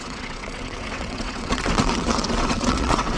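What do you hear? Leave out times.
Electric mountain bike riding on a rough trail.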